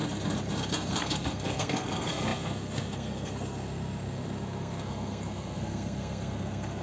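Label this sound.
backhoe engine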